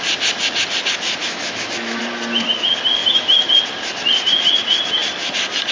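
Rubber-bonded abrasive rust eraser (Sabitoru) rubbed in quick back-and-forth strokes over a knife's metal bolster and handle, about five scratchy strokes a second, scrubbing off surface rust and tarnish.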